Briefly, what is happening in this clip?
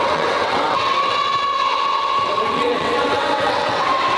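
Many children shouting and calling out at once, a steady din of voices in an indoor swimming pool hall, with water splashing from their kicking.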